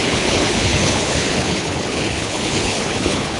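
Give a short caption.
Sea waves breaking and washing over a rocky, cobbled shore: a continuous rush of surf that rises and falls with each wave.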